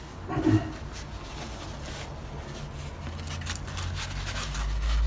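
Paper napkin rustling and crinkling in a hand as it is wrapped around a piece of fried börek, in a run of short crackles. A brief low sound about half a second in, and a low rumble near the end.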